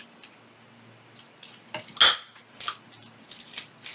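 Handheld hole punch snapping shut through card stock once, about two seconds in, with a few faint clicks and rustles of handling around it.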